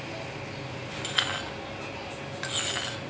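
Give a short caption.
A metal spoon scraping and clinking against a stone mortar as ground red chili chutney is scooped out.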